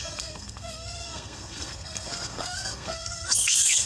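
Baby macaque crying in a string of short, wavering, high squeaky calls while wrestling with another young monkey, with a louder harsh scream about three and a half seconds in.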